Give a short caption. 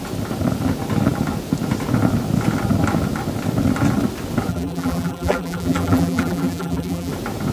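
Small wood-burning tent stove burning: a steady low rumble of the fire's draft, with scattered crackles and pops from the burning logs.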